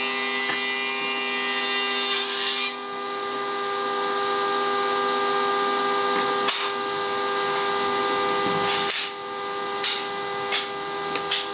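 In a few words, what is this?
motor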